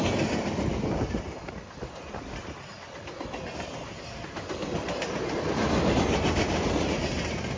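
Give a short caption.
A long freight train of boxcars and flatcars rolling past close by, its steel wheels running steadily on the rails.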